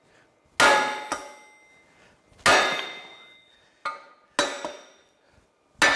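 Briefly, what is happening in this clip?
An 8-pound sledgehammer pounding a socket against the rear axle shaft of an Allis-Chalmers D17 final drive.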